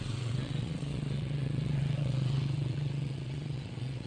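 A motorcycle engine passing close by on the road. Its low, fast-pulsing hum grows loudest about two seconds in and fades near the end, over steady traffic noise.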